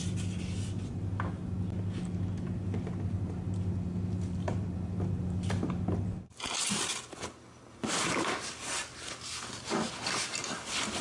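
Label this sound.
hum and handling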